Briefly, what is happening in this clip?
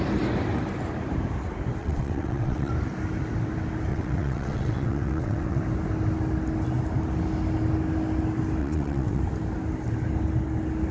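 Outdoor city background.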